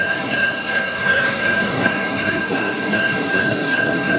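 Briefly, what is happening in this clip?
Approaching diesel freight train.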